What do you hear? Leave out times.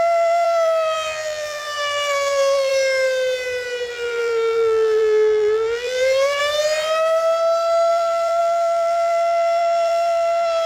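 Federal Signal RSH-10 Thunderbeam electromechanical siren sounding an attack signal.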